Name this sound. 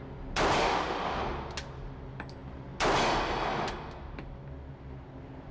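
pistol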